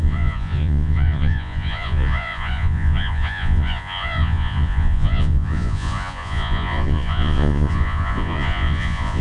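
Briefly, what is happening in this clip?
A large flock of snow geese calling together, a dense chorus of overlapping high yelping honks over a loud low rumble.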